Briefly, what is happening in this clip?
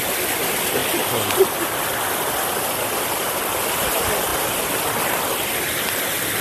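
Fast-flowing muddy floodwater rushing along a stone-walled channel, a steady rushing noise throughout.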